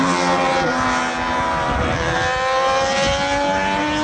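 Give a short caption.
Racing motorcycle engines at high revs, several bikes passing; the pitch climbs and drops sharply several times as they change gear.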